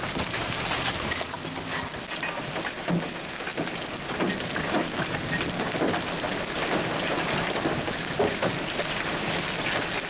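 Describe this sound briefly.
Hailstorm: hailstones and heavy rain pelting down, a dense steady patter with many separate sharp hits.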